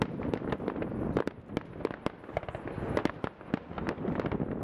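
Fireworks display: a rapid barrage of bangs from aerial shells bursting, several a second, over a continuous rumble.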